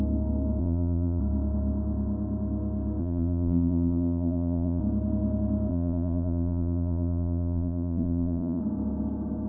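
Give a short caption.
32-inch Paiste Symphonic gong played softly and continuously.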